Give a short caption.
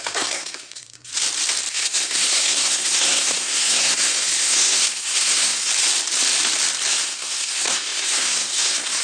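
Plastic and paper bags crinkling and rustling as they are handled and opened to unpack bakery goods, in several bouts with short pauses.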